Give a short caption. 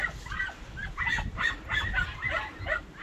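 A pack of podenco hounds yelping and barking over and over in a thick reed bed, giving tongue as they work rabbit scent.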